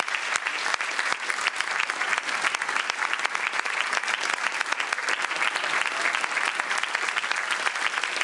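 A large audience applauding steadily, the dense clatter of many hands clapping without a break.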